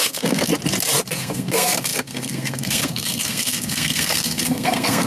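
Packing tape being peeled and torn off a cardboard box, with the cardboard scraping and rustling under the hands. A few louder rips come in the first two seconds, then quieter handling.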